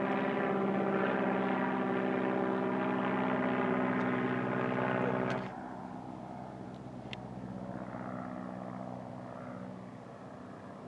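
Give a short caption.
Boeing-Stearman biplane's radial engine running in flight overhead, a steady propeller-engine tone.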